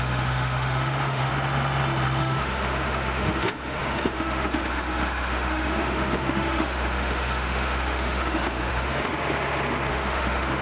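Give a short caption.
Heavy diesel engines of a crawler excavator and a ten-wheel dump truck running steadily.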